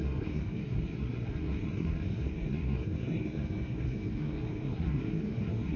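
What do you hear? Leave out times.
Jet airliner cabin noise while taxiing: the engines running at low taxi power under a steady low rumble from the rolling aircraft, with a faint high hum above it.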